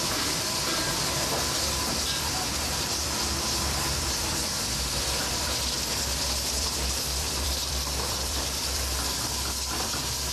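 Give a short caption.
Steady loud hiss of gas burners firing under woks of simmering mutton karahi, with a low hum beneath.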